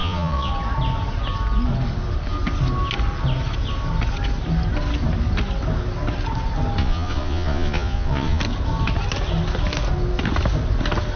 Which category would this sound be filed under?
Soundscapes > Urban